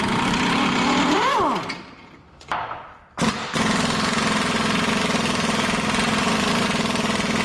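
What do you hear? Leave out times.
Pneumatic impact wrench hammering on a bolt of a planter row unit's parallel arm.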